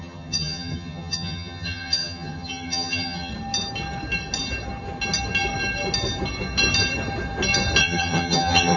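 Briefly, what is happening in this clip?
Steam locomotive Judy K approaching.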